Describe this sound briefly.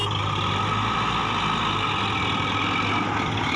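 Diesel engines of a Sonalika tractor and a JCB backhoe loader running with a steady low hum.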